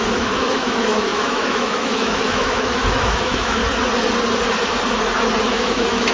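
Swarm of honeybees at a wooden hive's entrance, humming in a steady drone as many fly in and out: the flight traffic of a busy colony at work.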